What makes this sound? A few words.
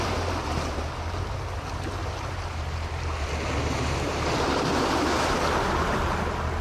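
sea waves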